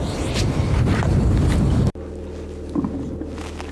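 Footsteps on snowy ground, with wind rumbling over the microphone, for about two seconds; then a sudden cut to the quieter, steady low hum of a car's cabin.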